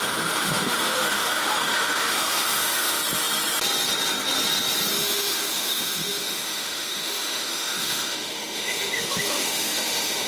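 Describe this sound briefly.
Bandsaw running and cutting a curve through a thick round slab of tree-stump wood: a steady sound with a thin, high, steady tone over it.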